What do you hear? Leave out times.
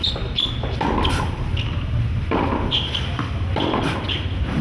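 Tennis ball being struck by rackets and bouncing on a hard court during rallies.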